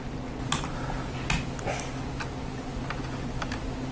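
Sparse small clicks and ticks of an M-LOK rail section and its fasteners being handled and fitted against an air rifle's slotted handguard, with two sharper clicks about one and nearly one and a half seconds in, over a faint steady hum.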